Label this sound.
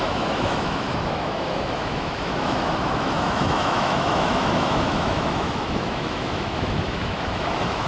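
waves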